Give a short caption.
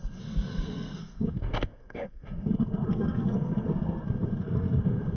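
Scuba diver breathing on an open-circuit regulator underwater.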